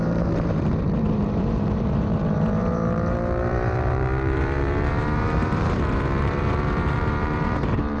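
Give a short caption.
Sport motorcycle engine running hard on track, heard from a camera on the bike. Its pitch climbs and falls several times as the bike accelerates and slows for corners, with a few sudden drops in revs.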